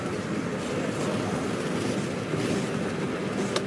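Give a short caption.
Steady road noise inside a moving car's cabin.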